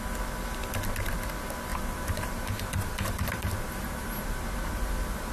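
Computer keyboard being typed on: a quick run of key clicks about a half to three and a half seconds in, then the keys fall still, over a faint steady hum.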